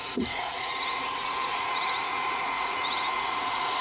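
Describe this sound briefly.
Blow-dryer running steadily on its lowest, cool setting, a hum with a steady whine.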